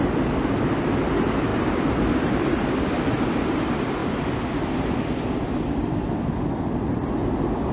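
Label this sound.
ocean surf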